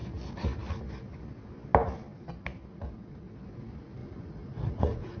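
Large kitchen knife slicing through raw pork on a wooden chopping board: strokes of the blade through the meat, with a few knocks of the blade on the board, the sharpest a little over one and a half seconds in.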